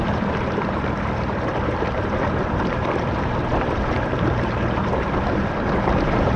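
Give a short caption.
A motorized fishing kayak under way.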